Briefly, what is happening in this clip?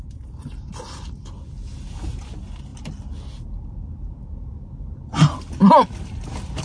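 A person chewing fried chicken quietly with the mouth closed, with faint wet clicks.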